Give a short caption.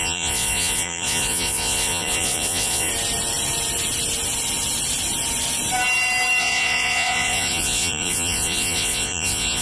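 Pade Velox T2 five-axis CNC router running with a steady hiss.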